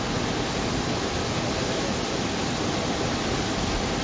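Steady, even rush of jet aircraft noise with no breaks, cutting off abruptly at the end.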